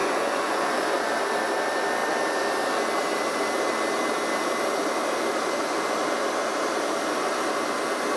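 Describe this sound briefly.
Kenwood stand mixer motor running steadily while its beater works donut dough of flour, liquids and melted butter.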